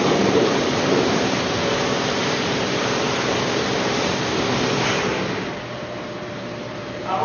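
Pressure washer wand spraying in one burst of about six seconds: a loud hiss that starts suddenly and cuts off, with a steady hum underneath.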